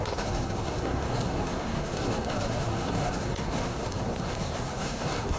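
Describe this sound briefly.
Wood fire crackling, with sharp irregular pops scattered throughout, over a steady hiss of rain.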